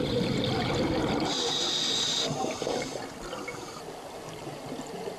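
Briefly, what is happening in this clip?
Scuba diver breathing through a demand regulator underwater.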